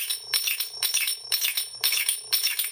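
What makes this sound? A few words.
finger cymbals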